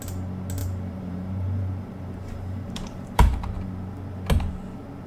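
Computer keyboard numpad keys pressed one at a time: a handful of separate clicks, with two louder key strikes in the second half, over a steady low hum.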